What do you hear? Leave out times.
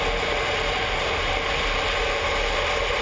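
Yamaha Ténéré motorcycle's engine running steadily at cruising speed, with wind rushing over the helmet-mounted camera.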